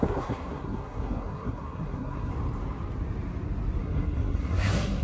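A car being driven along a street: steady engine and road rumble, with a brief rush of noise about four and a half seconds in.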